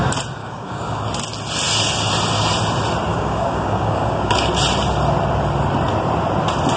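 A fan-shaped leaf rake dragged across patio tiles, scraping and rustling through a pile of dry leaves in repeated strokes, the louder pulls about two to three seconds apart.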